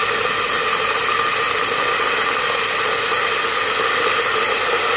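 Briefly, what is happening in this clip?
Batter-coated chicken drumsticks deep-frying in hot oil in a karahi under a glass lid: a steady sizzle.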